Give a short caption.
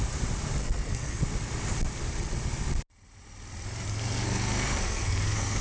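Motorcycle engine running at road speed, heard from the bike itself with wind rushing over the microphone.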